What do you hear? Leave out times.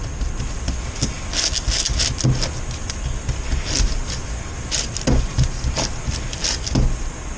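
MoYu Meilong 10x10x10 M cube being turned one-handed while its centers are built: irregular clicks and clacks of the plastic slices.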